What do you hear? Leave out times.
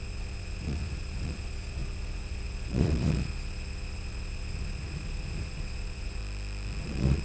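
Marker pen strokes on a whiteboard as lines are drawn.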